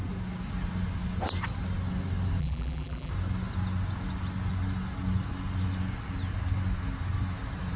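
A single sharp crack of a golf club striking a ball off the tee, about one and a half seconds in, over a steady low hum.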